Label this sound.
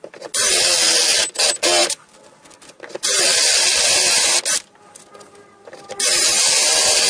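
electric drill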